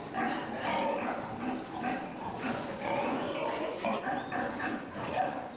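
Many pigs squealing and grunting at once in a piggery shed, an unbroken din of overlapping calls.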